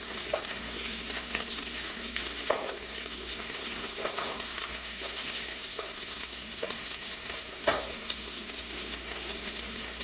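Sliced garlic frying in hot sesame oil with dried red chillies and whole spices in a nonstick pan: a steady sizzle, with a wooden spatula now and then scraping and tapping against the pan as it is stirred.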